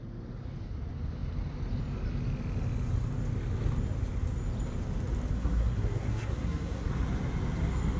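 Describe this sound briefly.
City street traffic at an intersection.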